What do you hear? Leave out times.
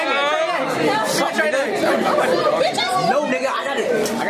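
Chatter of many teenage voices talking over each other in a large room, with a few sharp hand claps.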